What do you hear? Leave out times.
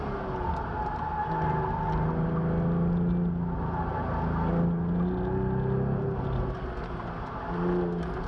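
A car's engine, heard from inside the cabin, driven hard on a coned autocross course.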